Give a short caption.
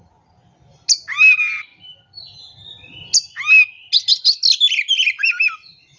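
Caged oriental magpie-robin (kacer) singing loudly. It gives sharp, rapid phrases of notes that sweep down in pitch, in irregular bursts with short pauses between them.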